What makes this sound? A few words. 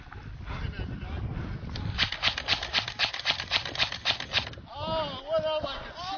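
airsoft rifle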